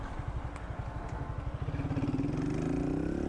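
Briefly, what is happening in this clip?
Motorcycle engine heard from the rider's seat.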